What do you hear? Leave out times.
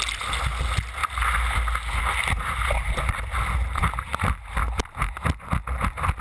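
Ocean water sloshing and splashing against a surfboard and the board-mounted GoPro, a steady rushing wash with a low rumble and frequent small splashes, heard through the camera's waterproof housing.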